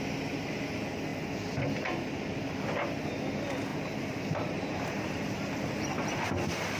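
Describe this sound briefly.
JCB 3DX backhoe loader's diesel engine running steadily while it works, with scattered sharp clanks and knocks, a dozen or so, as the bucket pushes the concrete hume pipe and strikes stones.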